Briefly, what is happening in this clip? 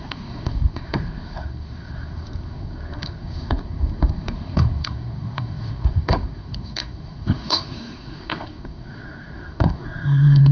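Scattered light clicks and taps of rubber-stamping: an ink pad dabbed on a clear stamp and the stamping tool's clear plate pressed down onto the card.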